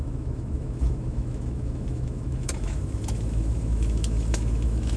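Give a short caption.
Car engine running while driving, heard from inside the cabin as a steady low hum with light clicks and rattles now and then.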